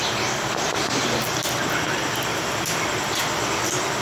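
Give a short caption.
Scattered light clicks and short scrapes of a spoon against a ceramic plate as fried rice is scooped up, over a faint steady hiss.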